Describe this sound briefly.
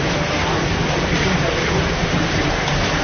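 Steady background hiss with a few scattered knocks.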